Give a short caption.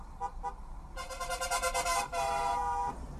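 Car horn honking in slow city traffic: four short toots.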